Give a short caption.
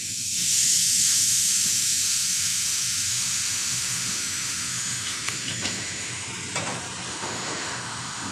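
Fizzing bath salts poured into a glass jar of water and fizzing.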